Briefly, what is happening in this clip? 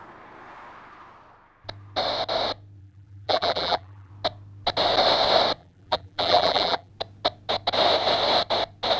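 Radio static: loud bursts of hiss that switch on and off abruptly and irregularly.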